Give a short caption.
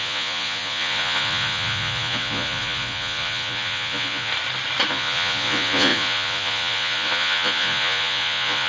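Vegetables (long beans, eggplant slices and leafy greens) sizzling as they stir-fry in a metal wok, with a metal spatula scraping and knocking against the pan in scattered sharp clicks.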